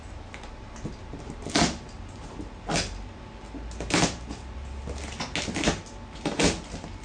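Hands working at a cardboard shipping box sealed with packing tape: several short scraping and rustling noises of cardboard and tape, about a second apart.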